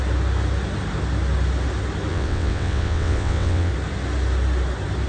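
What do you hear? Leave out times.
Passenger ferry under way.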